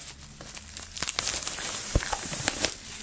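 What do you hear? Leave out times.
Plastic shrink-wrap film being peeled and torn off a cardboard box, crinkling and crackling irregularly.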